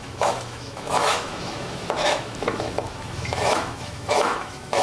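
A Neo Blade stainless-steel chef's knife slices through galangal and then ginger root, each cut landing on a plastic cutting board as a short, sharp tap. There are about eight cuts at an uneven pace.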